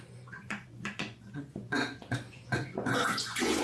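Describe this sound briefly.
Water in a glass paludarium tank: scattered trickling and splashing that grows busier.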